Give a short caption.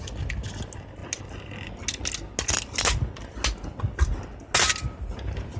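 Canon A-1 35 mm SLR being loaded with film: a series of sharp mechanical clicks and clacks from the camera's body and mechanism, a few with a brief metallic ring, over the soft rustle of gloved hands and film.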